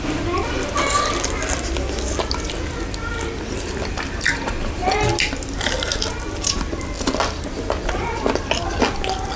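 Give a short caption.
A person chewing and biting a mouthful of chicken curry and turmeric rice eaten by hand, with many sharp mouth clicks scattered throughout.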